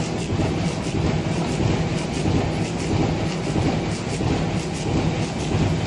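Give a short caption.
Corrugated-board flexo printer-slotter die-cutter running at production speed: a steady low hum under a continuous mechanical clatter as board sheets are fed through the rollers and carried out on the stacker conveyor.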